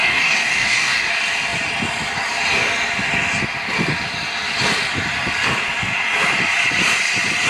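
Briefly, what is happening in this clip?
Peppercorn A1 Pacific steam locomotive 60163 Tornado moving slowly, with a loud, steady hiss of escaping steam over soft, uneven exhaust beats.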